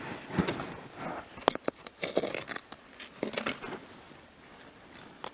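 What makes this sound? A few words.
digging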